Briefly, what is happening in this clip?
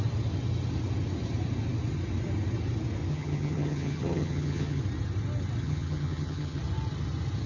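Engines of a pack of dirt-track race cars running together, a loud, steady mix of many engines through the whole stretch.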